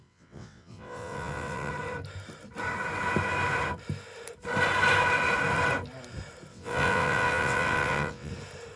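Someone blowing into a wood fire through a blowpipe: four breathy blasts about a second long, one every two seconds, each carrying a steady hollow tone from the pipe.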